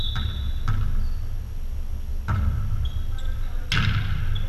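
Indoor volleyball being played in an echoing gymnasium: dull thuds of the ball being played. A sharp, loud ball contact about four seconds in is the loudest sound, with a brief high-pitched tone at the very start.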